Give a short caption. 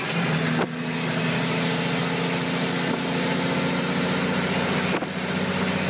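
Caterpillar C15 inline-six diesel in a 1998 Western Star 550 truck pulling up through the gears, heard from inside the cab.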